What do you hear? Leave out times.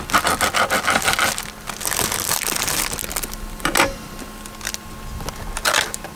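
Clear plastic bread bag crinkling as slices of sliced white bread are pulled out of it.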